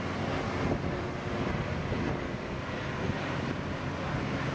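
Docked high-speed car ferry's machinery running with a steady low hum, under a constant rush of water spilling from an outlet in its hull.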